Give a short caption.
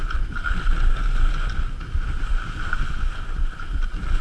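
Wind buffeting a helmet-mounted camera's microphone while skiing downhill, with skis hissing and scraping over snow.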